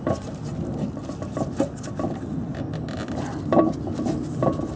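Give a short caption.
Short metallic clinks and knocks, a dozen or so, some ringing briefly: a new stainless-steel muffler and its pipe being handled while rubber exhaust-hanger insulators are fitted onto its hanger rods.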